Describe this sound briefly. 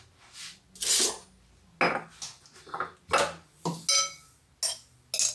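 A metal spoon clinking and tapping against kitchen containers as spices are fetched and scooped: a string of separate sharp clinks and knocks, a few with a short ring.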